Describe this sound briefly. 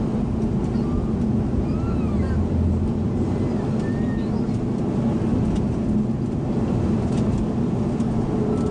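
Cabin noise of a Boeing 737-500 taxiing, heard from a window seat over the wing: the steady drone of its CFM56-3 engines at taxi power with a low hum, and a few faint clicks from the cabin.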